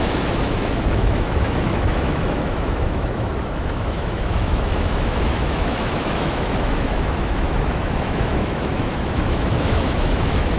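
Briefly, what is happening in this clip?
Steady wash of sea surf mixed with wind, with a low rumble of wind on the microphone throughout.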